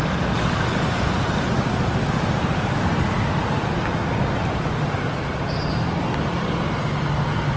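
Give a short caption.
Street traffic: small motor vehicles such as motorcycles and motorized tricycles running and passing, a steady low engine rumble with a few light clicks and rattles.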